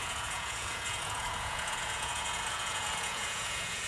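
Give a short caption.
00 gauge model train running on the layout track, a steady mechanical whirring and rattling of its electric motor, gears and wheels that starts just after the opening instant and holds even.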